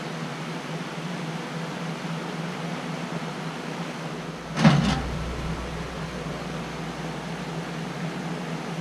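A single sharp metal clank about halfway through, with a smaller one just after, as the welded steel test plate in its locking pliers is set down on the steel welding table. A steady low hum runs underneath.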